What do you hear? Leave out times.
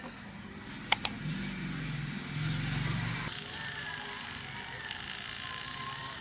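Handheld battery milk frother whisking milk in a plastic measuring jug.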